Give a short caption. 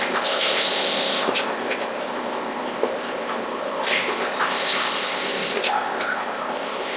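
Factory machinery running with a steady hum, broken by stretches of hissing from robotic welding.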